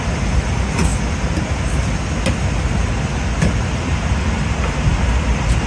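Tableware clinking: a few sharp clicks of a spoon and ceramic bowls on the table, the loudest two in the middle, over a steady low background rumble.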